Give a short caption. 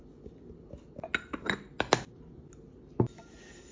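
Glass spice jars and plastic spice bottles being handled on a placemat-covered table: a series of sharp clinks and knocks as jars, bottles and bamboo lids are set down and tapped, some in quick clusters.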